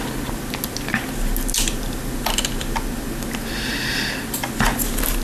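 A few faint, short clicks scattered over quiet room tone.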